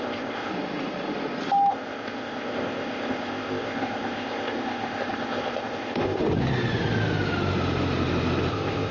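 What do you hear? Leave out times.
Honda Gold Wing flat-six engine being started.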